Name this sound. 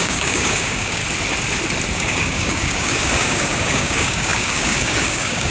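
wind and water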